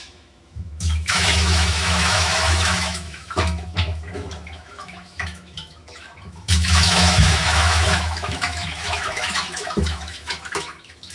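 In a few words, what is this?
pouring water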